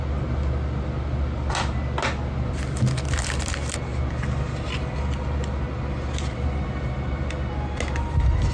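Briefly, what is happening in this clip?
Clicks and small plastic-and-metal taps from handling an M.2 SSD, a PCIe expansion card and a 2.5-inch SATA enclosure.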